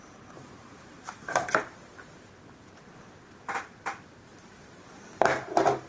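Light clicks and taps from a cardboard model building and a glue tube being handled and set down on a tabletop. They come in three small clusters of two or three taps, the loudest near the end.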